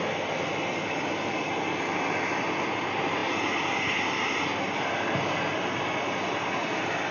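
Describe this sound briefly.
Vacuum cleaner running steadily, its crevice nozzle sucking along the edge of the carpet at the skirting board, with a couple of small knocks from the nozzle.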